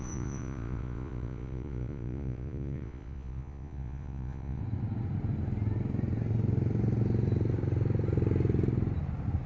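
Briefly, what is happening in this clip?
Street traffic, with motorcycle-sidecar tricycles running and passing.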